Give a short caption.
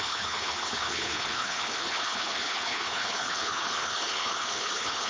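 Ryobi cordless drill running steadily at full speed, driving a hole saw through the wall of a plastic barrel. The saw has already bitten into the plastic and is run in reverse, which gives a smoother cut.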